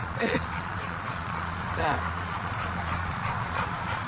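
A young Rottweiler giving a short whine that falls in pitch, during rough play with the other dogs.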